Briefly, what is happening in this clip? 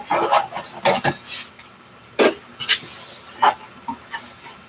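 Trading cards being handled and sorted on a table: cards sliding and rubbing against each other, broken by irregular sharp taps as cards and card cases are set down.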